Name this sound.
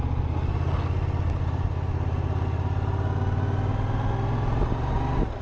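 motorcycle engine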